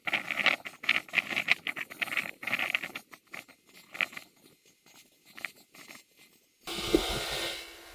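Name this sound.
rustling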